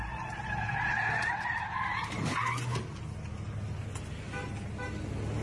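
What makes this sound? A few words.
tire squeal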